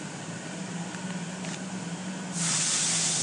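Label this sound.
air hiss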